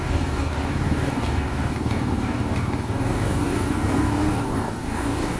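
Royal Enfield Himalayan's single-cylinder engine pulling under acceleration through an overtake, with a fast, even beat.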